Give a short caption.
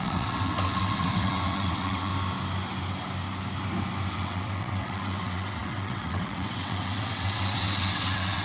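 Diesel engine of a Cat knuckleboom log loader running steadily.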